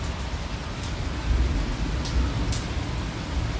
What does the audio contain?
Soundscapes > Nature
Thunderstorm From Outdoors On Balcony With Traffic
This was recorded fairly near a main road and airport (and loads of cats so theres a few meows in there)